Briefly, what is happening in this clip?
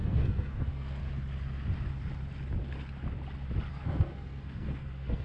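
Wind gusting over the microphone on the deck of a sailboat under sail, with the wash of water along the hull.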